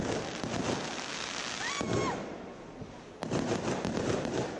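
Aerial fireworks bursting overhead in rapid volleys of sharp crackling bangs: a dense run at the start, a lull about two seconds in, then another quick volley from about three and a half seconds.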